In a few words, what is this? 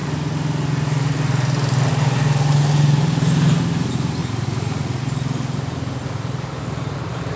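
vehicle engine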